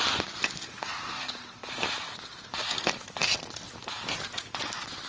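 Short, irregular scuffing and rustling handling noises, a few brief hissy scrapes a second or so apart.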